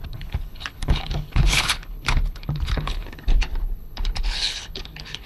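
Handling noise from an opened vintage plastic periscope toy with a metal tape inside: scattered clicks and knocks of the housing and parts, with two longer rubbing scrapes, about one and a half and four seconds in, as the freed metal tape is slid along its track.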